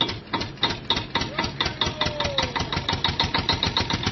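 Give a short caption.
Recorded engine sound spliced over the toy footage.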